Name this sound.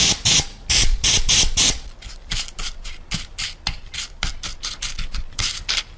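spray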